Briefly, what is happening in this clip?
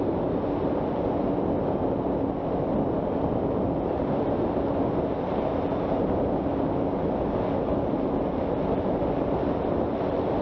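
Wind rushing loudly over the onboard camera of a Bixler 3 RC plane in flight, with the electric motor and propeller humming at one steady pitch underneath.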